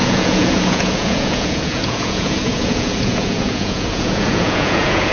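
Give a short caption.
OO gauge model train running past close by.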